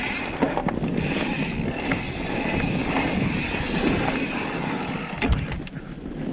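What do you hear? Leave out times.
Yeti SB5 full-suspension mountain bike riding fast down a dirt singletrack: tyres running over the dirt with a steady rush and the bike rattling and clicking over bumps.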